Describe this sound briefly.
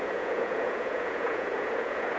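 Steady hiss of an old film soundtrack.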